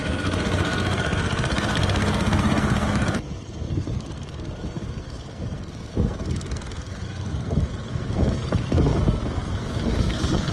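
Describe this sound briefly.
Two-wheel walking tractors' single-cylinder diesel engines chugging under load as they pull trailers of rice sacks through mud.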